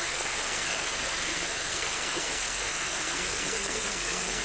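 A steady, even rush of water.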